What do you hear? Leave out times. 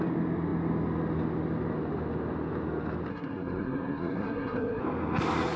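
Caterpillar 953 track loader's diesel engine running steadily.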